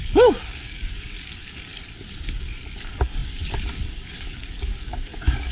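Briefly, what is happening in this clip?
Mountain bike rolling down a dirt singletrack.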